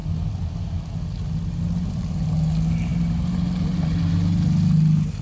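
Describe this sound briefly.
Car engines running as cars drive slowly past one after another over a muddy road.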